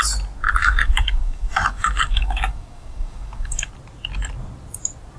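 Typing on a computer keyboard: a quick run of keystrokes for about the first two and a half seconds, then a few scattered clicks.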